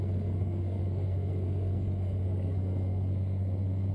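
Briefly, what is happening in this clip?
Robinson R44 Raven II helicopter heard from inside the cabin, its six-cylinder piston engine and rotor system running steadily on the ground as a loud, low drone.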